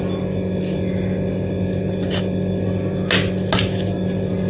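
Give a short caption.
Table knife cutting through soft steamed dhokla on a plate.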